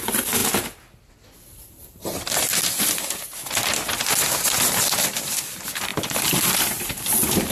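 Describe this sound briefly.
Cardboard and tissue paper rustling and crinkling in irregular bursts as an Alaskan Malamute noses and pulls at a torn-open box and the tissue wrapping is pulled out.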